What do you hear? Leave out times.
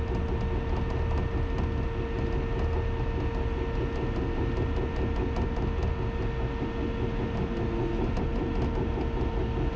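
Cat D5N XL crawler dozer heard from its cab, the diesel engine running under load with a steady whine. The steel tracks clatter as the blade pushes dirt.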